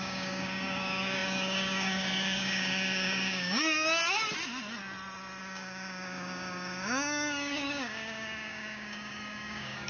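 Small nitro engine of an RC monster truck idling steadily, with two bursts of throttle about three and a half and six and a half seconds in, where the pitch rises and then falls back.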